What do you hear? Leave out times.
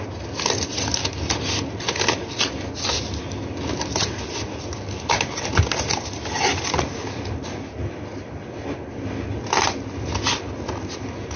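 Scissors cutting cardboard, with irregular snips and rustling of cardboard being handled.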